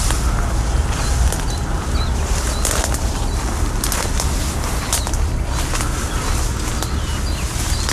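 Footsteps pushing through thick weeds and brush, leaves and stems rustling against the body and phone, with a few sharp snaps of twigs scattered through.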